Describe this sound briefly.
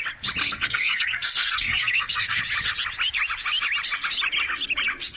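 Dense, unbroken chorus of overlapping bulbul calls and chatter: yellow-vented bulbuls (trucukan) and sooty-headed bulbuls (kutilang) calling at once at a steady level.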